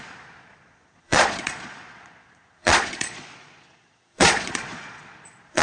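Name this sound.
rifle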